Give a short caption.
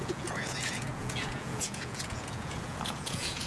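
Open-air soccer-field ambience: a steady low rumble of wind and passing traffic, with faint distant shouts from the pitch.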